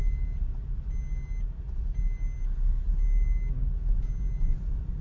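Steady low rumble of a car's engine and road noise heard from inside the cabin while driving slowly, with faint high beeps that come and go.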